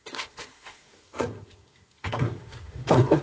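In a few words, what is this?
car seat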